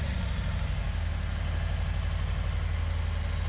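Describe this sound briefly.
The 2018 Harley-Davidson CVO Street Glide's Milwaukee-8 117 V-twin is started and settles into a steady idle.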